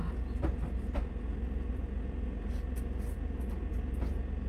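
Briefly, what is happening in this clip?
Someone eating instant noodles with chopsticks: a few faint clicks and slurping, mouth sounds over a steady low hum.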